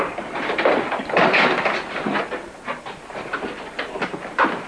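A front door being opened and shut, with footsteps on a hard floor and shopping bags rustling.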